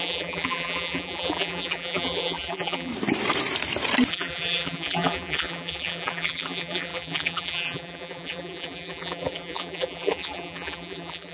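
People eating roasted chicken by hand at close range: chewing and crunching, with irregular small clicks and crackles as the meat is pulled apart.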